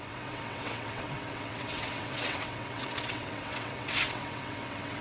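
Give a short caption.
Thin Bible pages being leafed through by hand, several soft paper rustles as the pages turn, over a steady low room hum.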